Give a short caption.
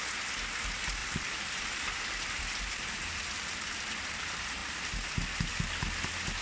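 Stone pestle pounding chili paste in a granite mortar: dull thumps in runs of quick strokes with short pauses between, over a steady background hiss.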